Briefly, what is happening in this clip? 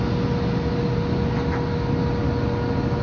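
Gulls calling over a steady rumbling background with a low hum.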